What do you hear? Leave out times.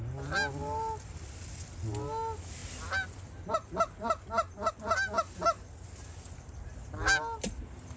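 Geese honking and clucking in short pitched calls.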